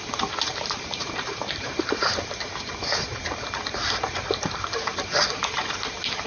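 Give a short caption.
Pug puppy gobbling food from a stainless steel bowl. Faint, rapid chewing and crunching, with many small clicks scattered throughout.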